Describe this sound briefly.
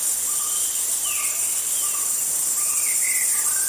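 Tropical forest ambience: a steady, high-pitched insect drone under many short, downward-sweeping bird chirps.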